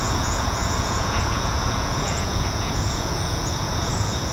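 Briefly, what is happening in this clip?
A chorus of crickets and other insects trilling without a break, with a row of short chirps repeating higher up. A steady low rumble runs underneath.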